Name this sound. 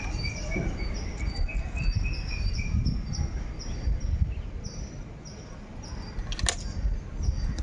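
air rifle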